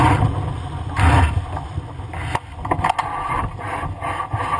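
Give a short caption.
Wind buffeting the microphone and water rushing along the hull of a sailing dinghy under way, gusty and loud with knocks and bangs from the boat and rigging.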